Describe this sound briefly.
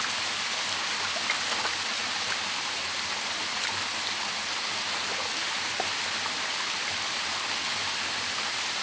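Steady rush of a small waterfall and shallow stream running over rocks.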